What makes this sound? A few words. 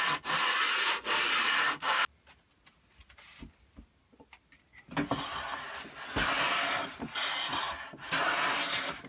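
hand plane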